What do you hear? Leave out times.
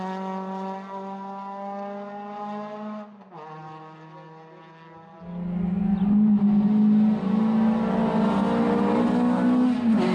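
Renault Clio race car engine running hard at high revs, its pitch climbing through each gear and dropping back at the shifts.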